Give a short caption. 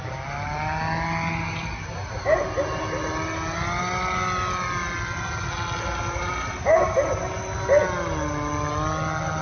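Battery-electric motor and propeller of a small foamboard flying-wing RC plane buzzing in flight, its pitch sliding up and down as it flies past and the throttle changes.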